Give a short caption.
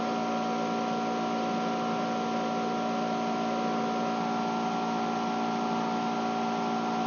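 Laptop cooling fan running right next to the microphone: a steady whirring hiss with a faint hum of several constant tones.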